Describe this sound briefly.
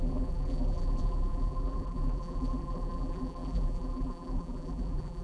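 Car driving, heard from inside the cabin.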